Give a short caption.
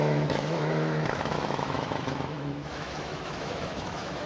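Mitsubishi Lancer Evo IX rally cars' turbocharged 2.0-litre four-cylinder engines pulling hard through the gears.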